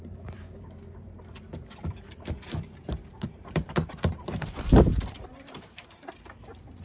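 Decrowed rooster moving about its coop: a run of sharp taps and scuffs, then a louder short rushing burst about four and a half seconds in, when it gets from the tub up onto a perch.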